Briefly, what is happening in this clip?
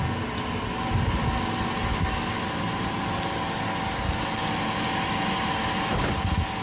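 Garbage truck running at the kerb with a steady engine and hydraulic hum.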